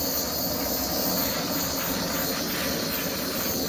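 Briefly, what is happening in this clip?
Handheld butane torch flame hissing steadily as it is passed over wet acrylic pour paint.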